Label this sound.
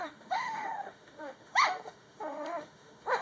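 puppy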